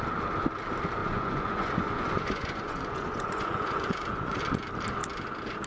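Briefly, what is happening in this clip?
Wind rushing over the microphone and tyres humming on asphalt as a bicycle is ridden along a paved road.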